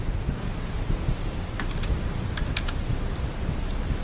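A handful of sharp computer keyboard keystrokes, bunched together about two to three seconds in, over a steady low background rumble: a short command being typed into an ADB shell.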